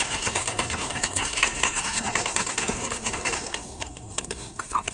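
Plastic hand pressure sprayer bottle of water and fertilizer crystals being shaken hard to dissolve the fertilizer: fast rattling and sloshing that eases off about three and a half seconds in, then a few clicks of the plastic pump top being handled.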